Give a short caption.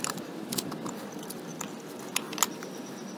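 Scattered light metallic clicks and jingles from a carabiner and key ring being handled.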